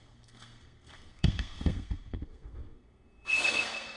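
A run of knocks and thuds, the loudest about one and a half seconds in, then a steady hiss with a thin whistling tone starting about three and a half seconds in.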